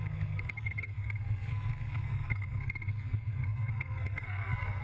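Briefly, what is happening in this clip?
Compact touring race car's engine heard from inside the cockpit, its pitch repeatedly rising and falling as the driver accelerates and lifts.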